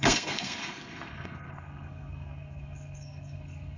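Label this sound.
rifle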